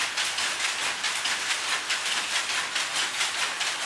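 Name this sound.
power loom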